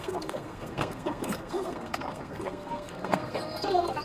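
Metal spoons clinking and scraping in bowls of kakigori (shaved ice), with a few sharp clicks, under low talk.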